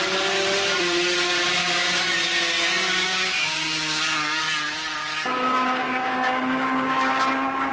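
Two-stroke 500cc Grand Prix racing motorcycles running at high revs. The engine note holds steady, stepping in pitch a couple of times, then switches abruptly to another steady note a little over halfway through.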